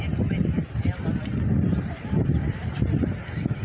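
Wind buffeting a phone's microphone: an irregular low rumble that starts suddenly and dies away near the end, over faint voices.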